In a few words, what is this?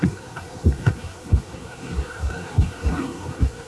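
thuds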